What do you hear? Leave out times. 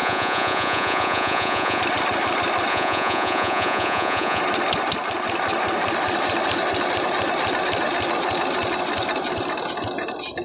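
Single-cylinder stationary diesel engine running a water pump with a fast, even exhaust beat.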